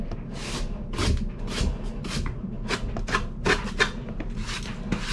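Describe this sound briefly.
Repeated scraping strokes of a hand scraper against the wooden frame and sill of a return-air grille opening, clearing built-up dirt and debris.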